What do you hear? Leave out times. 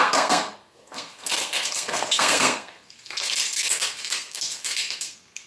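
Packaging being torn open and crinkled by hand.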